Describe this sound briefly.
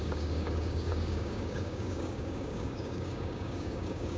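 Steady low rumble of an idling truck engine, with a few faint clicks over it.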